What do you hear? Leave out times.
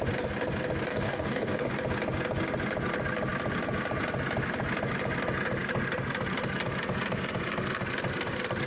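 Small farm tractor's diesel engine running steadily under load while pulling a disc harrow through soil, with an even rapid chugging.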